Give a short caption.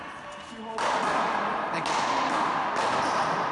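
Big-ball paddleball rally: paddles hitting the ball and the ball banging off the front wall and floor, each hit echoing in the hall.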